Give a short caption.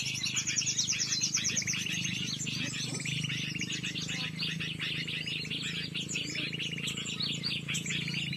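Small songbirds chirping and twittering steadily in the treetops.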